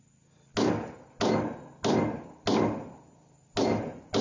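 A wooden baton knocking six times on the handle of a hand auger, driving its gouge into a pear-wood log. The sharp knocks start about half a second in, come about two a second, and pause briefly after the fourth.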